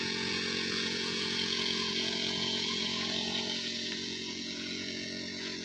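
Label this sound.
power sprayer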